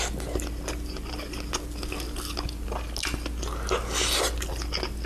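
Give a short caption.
A person biting and chewing bites of fast food, with scattered small wet clicks and smacks of the mouth.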